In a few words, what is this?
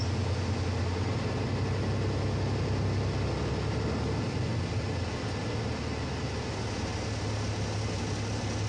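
truck engine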